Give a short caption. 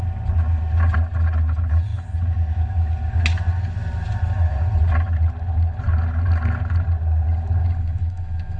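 New Holland mini excavator's diesel engine running steadily, close to the microphone, as the timber grab works through cut brush, with scattered cracks and snaps of branches.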